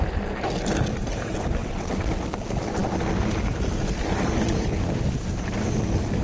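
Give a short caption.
Wind buffeting an action camera's microphone on a mountain bike moving fast down dirt singletrack, mixed with the rumble and rattle of the tyres and bike over the trail. The noise is loud and continuous, with an uneven, jittery rumble.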